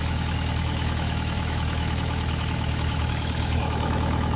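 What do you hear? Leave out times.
Sailboat's inboard diesel engine running steadily, heard close up inside the engine compartment, with a fast even mechanical clatter over a steady low hum.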